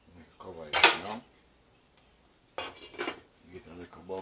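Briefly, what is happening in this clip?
A spatula clanks and scrapes in a frying pan of curry shrimp as the sauce is stirred, in a few separate bursts.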